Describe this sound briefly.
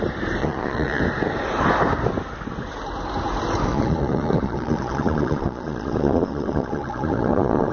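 Outdoor roadside noise dominated by rumbling and handling noise on a handheld phone microphone.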